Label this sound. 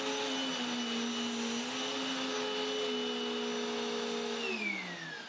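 vacuum cleaner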